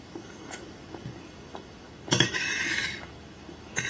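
Metal cutlery clinking against a plate and scraping up food, twice: a longer scrape about two seconds in, a shorter one near the end.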